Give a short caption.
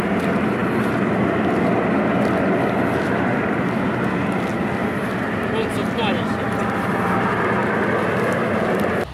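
Steady, loud running noise of a moving vehicle: an engine drone under rushing air and road noise.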